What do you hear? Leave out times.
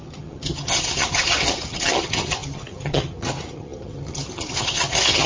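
2019-20 Panini Prizm retail box and its card packs being handled and opened: cardboard and pack wrappers rustling and crinkling in irregular bursts, with sharp clicks as the box and cards are handled.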